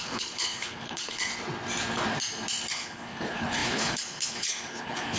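Manual caulking gun clicking as its trigger is squeezed and released, putting small dabs of silicone on the back of a shower wall panel. It makes about a dozen sharp clicks at uneven intervals.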